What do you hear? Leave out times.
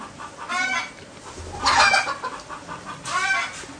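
A chicken calling over and over.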